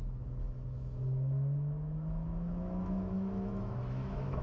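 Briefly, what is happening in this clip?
BMW M2's turbocharged straight-six with an aftermarket exhaust, heard from inside the cabin while driving.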